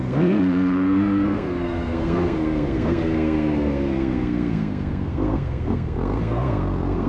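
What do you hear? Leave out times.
Thumpstar 190 pit bike's single-cylinder four-stroke engine, ridden hard on a dirt track. It rises in pitch and drops back again and again as the throttle is opened and closed and the bike shifts gears.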